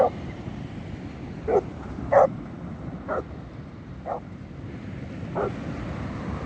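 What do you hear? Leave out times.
Cane Corso barking in short, sharp single barks, about eighteen in all, coming in bunches with pauses between, the excited barks of a dog playing for a stick. Steady surf and wind noise lies underneath.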